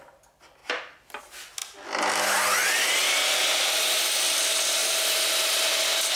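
Sliding mitre saw: a few handling clicks, then the motor starts about one and a half seconds in with a rising whine. It runs steadily while the blade is lowered into a small piece of wood for a kerf cut that stops short of the full width, then winds down near the end with a falling whine.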